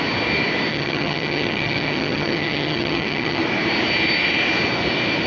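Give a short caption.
Boeing 777's twin jet engines running at low taxi power, a steady rushing hum with a high whine on top.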